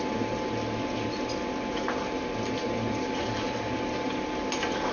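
Pot of chicken adobo with pineapple chunks simmering: a steady hiss with a faint steady hum under it and a few light clicks.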